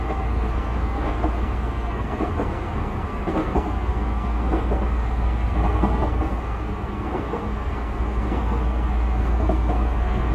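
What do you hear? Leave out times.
Tokyu 5000 series electric train heard from inside a passenger car while running at speed: a steady heavy rumble, wheels clacking over rail joints at irregular intervals, and a few steady high tones over it.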